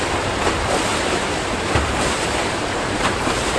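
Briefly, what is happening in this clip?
Archimedes-screw hydro turbine turning, its outflow churning into the tailrace: a steady rush of turbulent water with frequent small splashes.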